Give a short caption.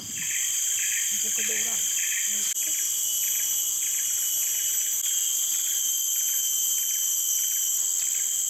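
Rainforest insect chorus.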